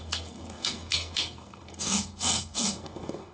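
A few sharp clicks of the aerosol deodorant can being handled, then three short hissing sprays from the can.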